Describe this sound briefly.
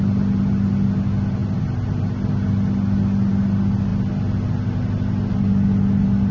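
Aircraft engine noise heard across cuts between clips.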